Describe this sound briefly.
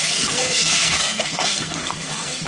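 Food sizzling as it fries in a pan while it is stirred.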